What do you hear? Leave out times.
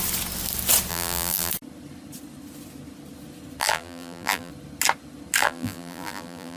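Foamy slime squished by hand with a fine crackling hiss.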